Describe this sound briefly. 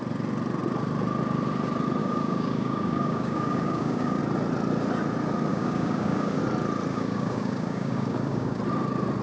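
Motorcycle engine running steadily while the bike is ridden along, with a thin steady whine above the engine and road noise.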